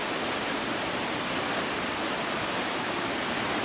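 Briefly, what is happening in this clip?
The Aare river rushing through its gorge: a steady roar of fast, turbulent water.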